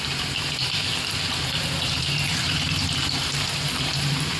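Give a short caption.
Hot oil in a wok sizzling and bubbling as spice-battered cauliflower florets are dropped in one by one for deep frying.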